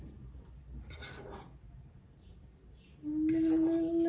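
Light scraping and clinking of a metal fork against a small steel saucepan as a biscuit ball is turned in a milk-chocolate sauce. In the last two seconds a louder, steady held tone sounds over it, with a few clicks.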